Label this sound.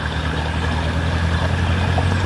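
engine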